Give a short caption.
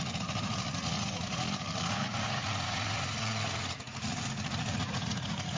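Monster truck engine running loud and revving up and down repeatedly as the truck drives on the dirt track.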